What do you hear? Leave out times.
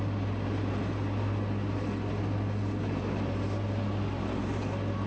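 Zero-turn mower with a 60-inch deck and bagger, its engine and blades running in a steady loud drone as it drives over the lawn picking up dethatched grass.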